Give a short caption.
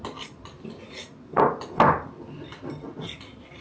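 A spoon scraping and clinking against a bowl and other dishes.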